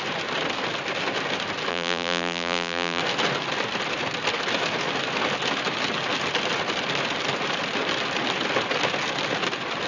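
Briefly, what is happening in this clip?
Steady rain falling on a surface, an even, unbroken hiss of many drops with no let-up.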